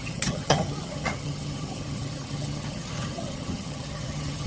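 Stew bubbling at a hard boil in an earthenware ttukbaegi pot over a gas burner, a steady bubbling rumble. A few sharp clicks come between half a second and one and a half seconds in.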